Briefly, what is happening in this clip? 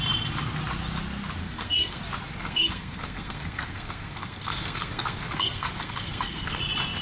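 A horse's hooves clip-clopping on an asphalt road as it pulls a two-wheeled tonga cart.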